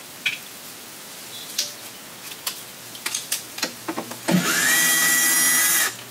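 Scattered light clicks and knocks of tools on metal parts, then a handheld power tool's electric motor whines up and runs steadily for about a second and a half before stopping.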